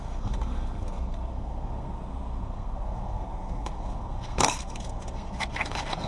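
Steady low rumble inside a car cabin with the engine running, and a few knocks and clicks of things being moved about by hand: one sharp knock about four and a half seconds in and a short cluster near six seconds.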